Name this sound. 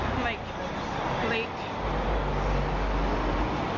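street traffic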